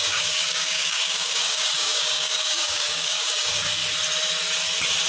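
Handheld power tool sanding and grinding steel: a steady, harsh abrasive hiss over a constant motor whine.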